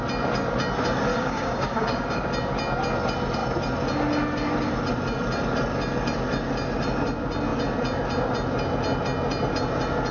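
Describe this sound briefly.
Diesel-hauled passenger train rolling past at close range.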